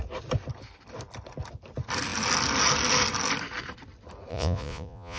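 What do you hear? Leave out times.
Vintage Tri-ang R.52 OO gauge tank locomotive's electric motor and gear train running on the test track in two short spells, its wheels spinning, after a few clicks as the model is set on the rails. The run comes after cleaning and oiling, and the wheels turn as they should.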